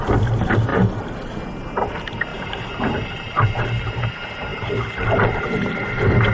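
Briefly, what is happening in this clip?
Kayak paddle blades dipping and splashing in choppy sea water at an irregular stroke rhythm, with water slapping against the boat's hull.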